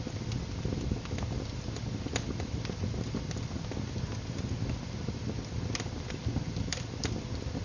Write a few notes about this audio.
inside recording. stafsäter recordings. recorded july, 2008.